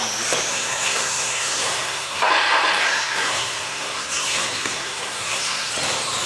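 Electric 1/10-scale RC stadium trucks with 13.5-turn brushless motors racing: high motor whine rising and falling as they accelerate, with tyre noise and a few sharp knocks from landings or hits.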